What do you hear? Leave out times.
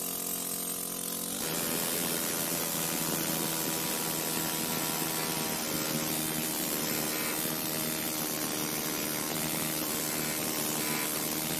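Pneumatic air scraper running against the engine block's oil pan rail, scraping off a decades-old cork oil pan gasket.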